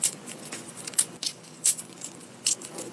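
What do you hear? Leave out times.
A hand squeezing and pressing glossy slime.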